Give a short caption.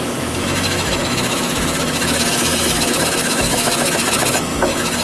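Sandpaper wrapped over a file being rubbed back and forth along the wooden comb of a shotgun stock.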